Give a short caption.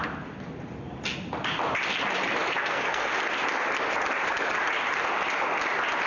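Audience applauding at a curtain call.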